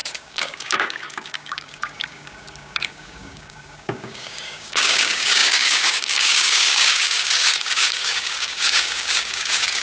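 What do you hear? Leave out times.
Water dripping and trickling in a plastic tub.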